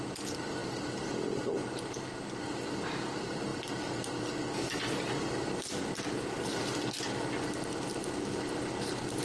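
Small clear plastic parts bags crinkling and light clicks of small parts being handled on a steel workbench, over a steady background hum. The crinkles and clicks come scattered, most of them around the middle.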